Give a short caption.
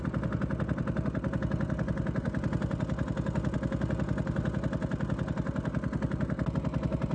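Small boat engine running steadily with a rapid, even beat, pushing the boat along at trolling speed.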